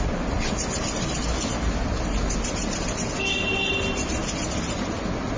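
Hands kneading two-part epoxy putty, resin and hardener, together on a talc-dusted steel plate: soft, repeated rubbing and scraping strokes. A brief faint high tone sounds about three and a half seconds in.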